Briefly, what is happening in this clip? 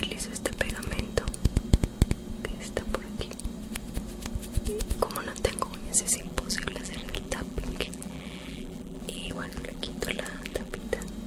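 Close, soft whispering into a binaural microphone, with frequent light clicks and taps from small objects handled right beside it.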